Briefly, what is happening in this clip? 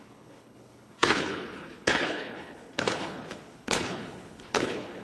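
A drill team stamping their feet in unison while marching on a gymnasium's hardwood floor.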